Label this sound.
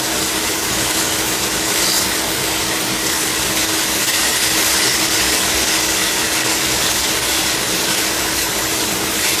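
frying pan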